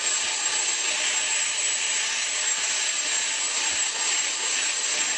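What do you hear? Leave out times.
Dyson V7 Motorhead cordless stick vacuum running over carpet, a loud steady high-pitched whine.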